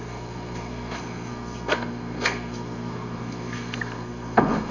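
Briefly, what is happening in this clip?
Irregular metal clicks and clinks of a wrench working the nuts on a snow cutter's U-bolt as they are tightened, over a steady low hum.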